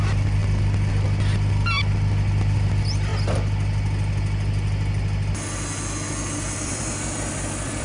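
Wood-Mizer LT35 portable bandsaw mill running steadily, with a few goose honks over it in the first few seconds. About five and a half seconds in the sound changes abruptly to the sawhead cutting through a Douglas fir log, a harsher, hissier run.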